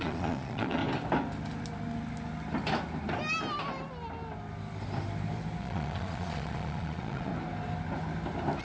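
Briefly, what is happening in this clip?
Kobelco Yutani SK045 excavator running steadily, with a thin whine that comes and goes as the arm works.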